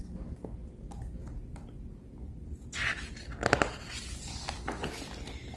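Paper page of a picture book being turned by hand: a soft rustle about three seconds in and another a moment later, with a few faint handling ticks.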